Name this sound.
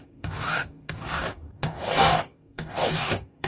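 file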